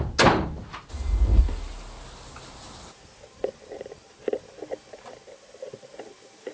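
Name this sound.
hammer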